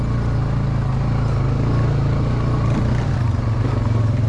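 Quad bike engine running steadily.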